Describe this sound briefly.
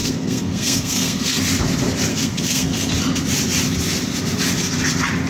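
Plastic-gloved hands rubbing and patting seasoning into raw salmon fillets on a plastic tray: repeated soft rustling, rubbing strokes over a steady low hum.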